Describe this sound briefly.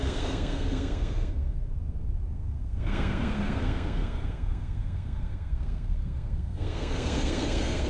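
Slow, deep breathing.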